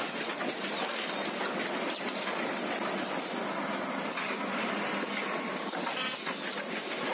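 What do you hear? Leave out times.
CBM 900 filling bag making machine running: a steady, dense clatter of rapid clicks mixed with hiss.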